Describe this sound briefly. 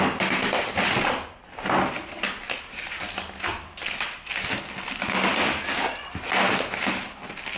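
Hands handling and prying open a polystyrene foam box wrapped in plastic inside a cardboard carton: irregular crunching, crinkling and scraping of foam, plastic film and cardboard.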